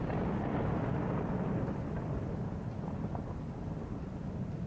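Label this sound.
thunderstorm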